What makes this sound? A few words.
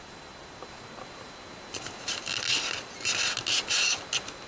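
handling noise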